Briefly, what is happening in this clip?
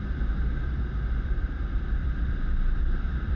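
Automatic car wash heard from inside the car.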